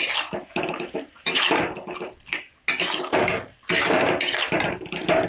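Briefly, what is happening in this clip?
Metal spatula scraping and clanking against a wok, stirring boiled peas and potatoes into fried masala.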